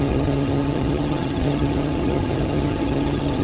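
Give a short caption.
Steady background hiss with a constant low electrical hum from the camera's microphone; no distinct animal sound stands out.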